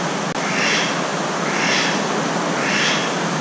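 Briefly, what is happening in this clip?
Steady rushing noise of heavy typhoon rain. A few short, high animal calls sound over it.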